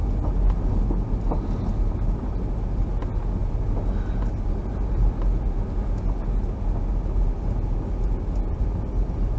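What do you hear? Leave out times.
Steady low rumble of a vehicle driving slowly over a gravel road, with its tyre and engine noise heard from inside the cabin. A few faint ticks sound over the rumble.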